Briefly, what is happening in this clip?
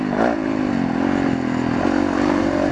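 Motocross dirt bike engine under race throttle, revving up and dropping again and again as the rider shifts and rolls off.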